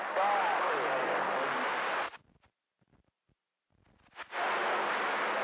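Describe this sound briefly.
CB radio receiver on channel 28 passing a loud rush of static with weak, garbled voices and a couple of steady whistling tones buried in it, the sound of distant stations coming in on skip.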